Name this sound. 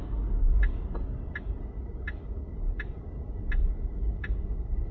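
turn signal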